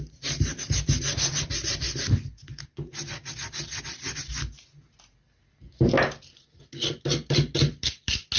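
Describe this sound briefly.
Rusty steel shaft of a small water-pump motor being scrubbed with an abrasive pad to clean off rust: fast back-and-forth rubbing, after a few knocks of the motor being handled.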